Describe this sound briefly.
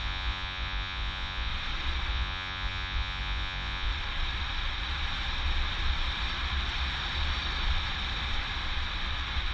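Steady rush of wind buffeting the camera's microphone, with a low rumble, and tyre noise from a mountain bike rolling fast down an asphalt road.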